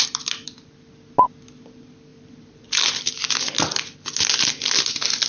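Plastic zip-lock bag crinkling as it is handled, in two stretches with a pause between. A single sharp click about a second in is the loudest sound.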